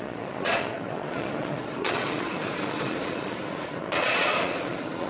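Three sharp metallic knocks on a metal oven tray, the last one the loudest and ringing on briefly, over a steady hum.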